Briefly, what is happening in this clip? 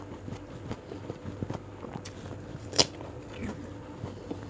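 Eating sounds from a person eating by hand.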